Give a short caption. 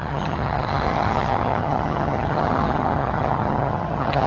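A motor vehicle passing close by.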